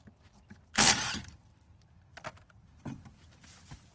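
One loud, sharp metallic clank about a second in, then a few faint clicks and knocks of metal objects being handled.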